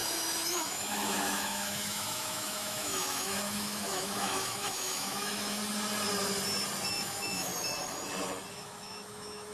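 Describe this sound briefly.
Electric 450-size RC helicopter (HK450 V2 with a Turnigy SK3 2839 3600KV brushless motor) in flight: a high whine of motor, gears and rotor blades that rises and falls in pitch and loudness as it manoeuvres.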